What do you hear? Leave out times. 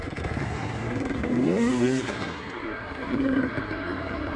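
Enduro dirt bike engines revving up and down on a steep climb, the pitch rising and falling in about five sweeps between steadier running.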